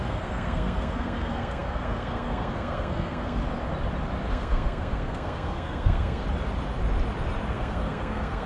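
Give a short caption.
Steady low rumble of distant engine noise.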